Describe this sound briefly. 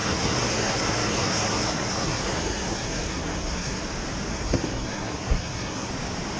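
Waves breaking and washing over shoreline rocks.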